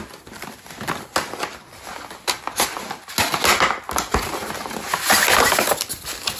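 Cardboard box and plastic packaging being handled: scattered rustles, crinkles and light knocks, busiest in the second half, as the box end is opened and the inner tray slid out.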